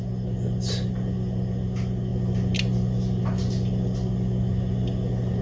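Steady low electrical hum, with a few faint light clicks of needle-nose pliers twisting thin keychain wire onto a test lead.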